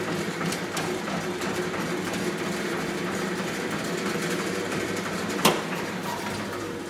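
Treif 91/1 industrial meat slicer running, its electric motor giving a steady hum under a rapid mechanical clatter, with one sharp knock about six seconds in. The sound starts to die away at the very end.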